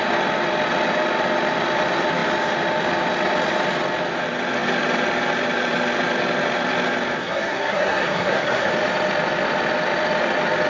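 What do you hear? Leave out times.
Metal lathe running steadily, with a constant whine from its drive.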